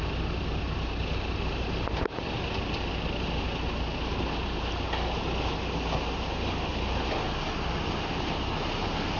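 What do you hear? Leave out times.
A motor boat's engine running steadily, heard from on board, with wind on the microphone and water washing past the hull.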